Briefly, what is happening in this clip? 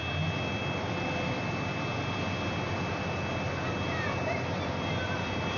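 Fire truck's aerial ladder engine and hydraulics running to work the platform: a steady drone with a high, even whine.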